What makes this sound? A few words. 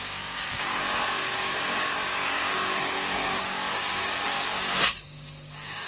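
buffing wheel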